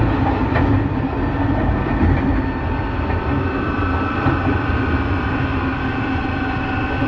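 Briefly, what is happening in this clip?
Running sound inside a chopper-controlled Tokyo Metro 03 series motor car: traction motors and wheels on the rails make a steady rumble, with several steady tones from the chopper and motor equipment.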